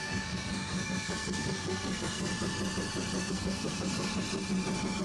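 Narrow-gauge steam locomotive of the Vale of Rheidol Railway chuffing, a regular run of exhaust beats about three or four a second that grows louder.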